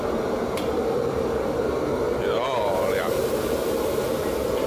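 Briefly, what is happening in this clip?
Wok cooking over a gas burner: a steady roar and sizzle of chilies frying in hot oil, with a few sharp clanks of the steel ladle against the wok.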